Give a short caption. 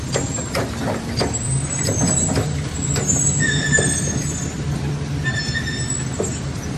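Electric motors of a radio-controlled toy excavator whirring with a steady low hum as its boom lifts, with scattered clicks and a few short high chirps.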